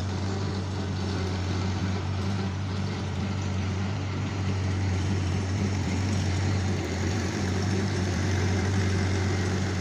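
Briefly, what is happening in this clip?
Massey-Harris 22 tractor's four-cylinder engine running steadily as the tractor drives past. The sound grows louder as it comes closest.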